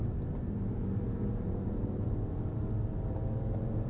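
Turbocharged petrol car engine pulling hard under full acceleration at high speed, its note rising slowly and steadily with no gear change.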